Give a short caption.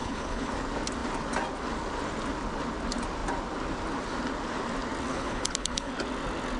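Mountain bike riding. Wind buffets the microphone and the bike rattles and clicks over a rough grass track.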